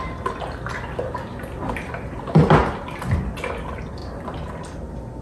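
Coquito being spooned from a pot into a glass: soft dripping and splashing of the liquid, with a few light clicks and knocks of the spoon against the pot and glass.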